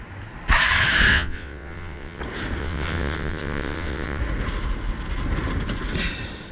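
Wind buffeting the microphone in a steady low rumble, with a short loud rush of noise about half a second in.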